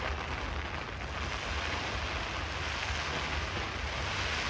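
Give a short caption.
Aerial fireworks going off in a dense, continuous barrage: many overlapping bangs and crackles over a steady deep rumble.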